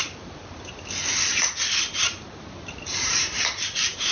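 A bronze bore brush on a cleaning rod scrubbing back and forth through a Rast & Gasser revolver's barrel: scratchy rasping strokes in about three bursts with short pauses between them. This is the intensive brushing stage that scours post-shooting fouling from the bore.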